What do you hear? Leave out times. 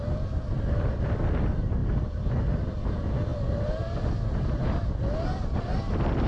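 Electric dirt bike motor whining while riding.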